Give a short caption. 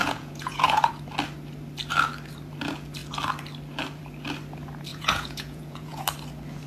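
Crisp pieces of ice dusted with matcha powder being crunched between the teeth.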